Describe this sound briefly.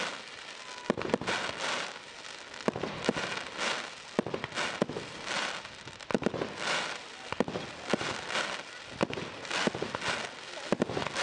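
Fireworks display.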